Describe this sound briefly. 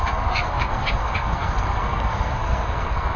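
Steady low rumble of wind and handling noise on a hand-held microphone on the move.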